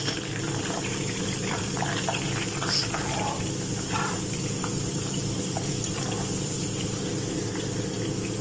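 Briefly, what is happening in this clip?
Vegetable chunks frying in bubbling oil in a pan, a steady sizzle, with a metal slotted spoon clinking against the pan a few times.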